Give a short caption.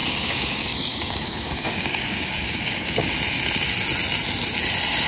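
Sous-vide filet mignons searing in a hot cast-iron pan with olive oil: a sizzle that starts suddenly as the first steak goes in and keeps up as the others are laid in beside it.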